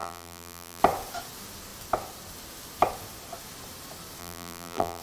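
Kitchen knife cutting mushrooms on a wooden cutting board, trimming off their stem ends: five sharp knocks about a second apart, with a longer pause before the last.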